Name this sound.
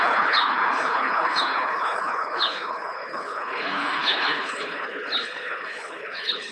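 bird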